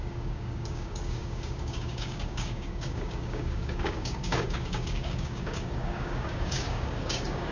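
Irregular light clicks of a computer keyboard being typed on, over a low steady hum.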